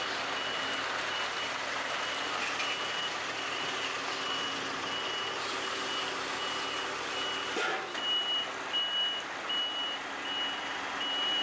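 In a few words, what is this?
reversing alarm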